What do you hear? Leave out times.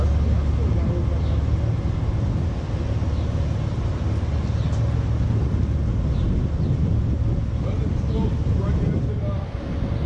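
Motorcycle engine idling, a steady low rumble.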